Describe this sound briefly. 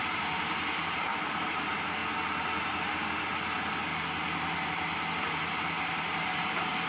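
Sawmill band saw running steadily as jati belanda boards are ripped through it, a continuous machine drone with the cutting noise.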